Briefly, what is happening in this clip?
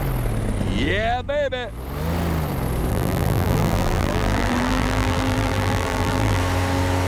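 Flat Top paramotor's two-stroke engine and propeller running steadily at cruise throttle.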